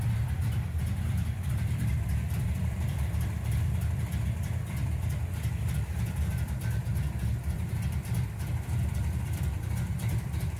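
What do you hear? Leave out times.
1969 Dodge Super Bee's 440 Six Pack V8 idling steadily, a loud, even low throb.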